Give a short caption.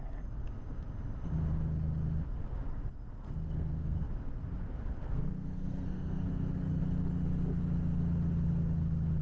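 Heavy truck's diesel engine running under way, heard from inside the cab as a low steady drone.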